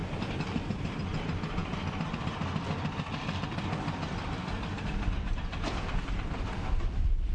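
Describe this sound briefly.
High-reach demolition excavator at work: its diesel engine running under load while the demolition jaws crush concrete and debris rattles down.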